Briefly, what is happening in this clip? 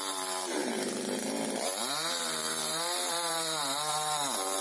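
GoodLuck GL4500C 45 cc two-stroke chainsaw running under throttle while cutting through a maple log, its engine speed rising and falling again and again as it is revved up and bogs in the cut.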